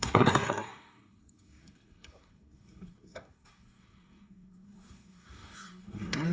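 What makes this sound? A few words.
impact driver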